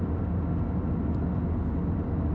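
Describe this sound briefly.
Airbus A321 cabin noise in flight: a steady, unchanging drone of engines and airflow, mostly a deep rumble with a few faint steady hums over it.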